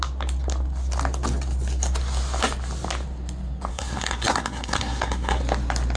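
A foil-lined plastic pouch crinkling and crackling as it is handled and pulled open at the top, with a run of irregular small crackles.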